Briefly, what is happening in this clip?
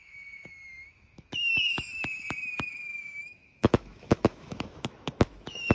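Fireworks going off at close range: several high whistles at once, each falling slightly in pitch.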